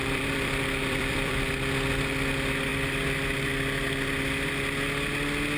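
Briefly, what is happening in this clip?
Paramotor engine and propeller running steadily under power.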